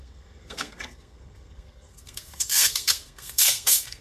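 Protective plastic film being peeled off a plexiglass panel: a few short crackling rips, the loudest ones about two and a half to three and a half seconds in.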